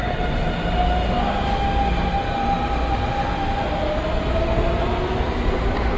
Xinpu Station, New Taipei City - in the MRT station